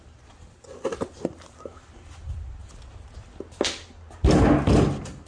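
A cardboard bag-in-box of motor oil being handled: a few light knocks, then a loud thud with cardboard rustle about four and a half seconds in as the heavy box is set down on a bench.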